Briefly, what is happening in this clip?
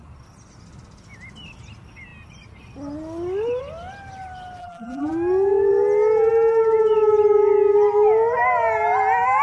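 A pack of grey wolves howling.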